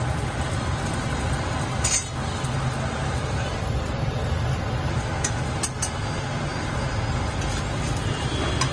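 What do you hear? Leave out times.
Steady rumble of road traffic, with a few sharp clinks of a metal spatula on a steel griddle and faint background voices.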